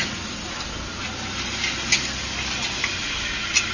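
A few sharp light clicks and taps as hands handle the steel rollers of a roller heat press, the sharpest near the end, over a steady faint hiss.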